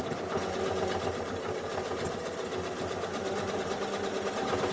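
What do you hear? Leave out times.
Home sewing machine running steadily during free-motion quilting, its needle stitching rapidly through the layers of a quilt in a dense echo-filled boomerang design.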